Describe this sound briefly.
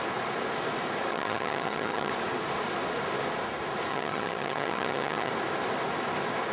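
Steady, loud rush of white water at a river standing wave, the current pouring over and breaking on itself.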